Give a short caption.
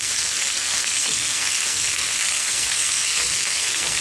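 Turmeric-coated chicken pieces frying in hot oil in a wide metal wok: a steady sizzle with occasional small pops.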